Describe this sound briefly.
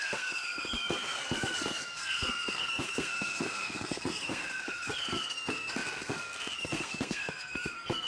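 Firework battery firing a rapid string of whistling shots: many overlapping whistles that each slide down in pitch, among sharp pops and crackles.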